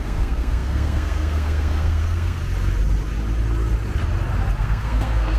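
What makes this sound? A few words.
car engine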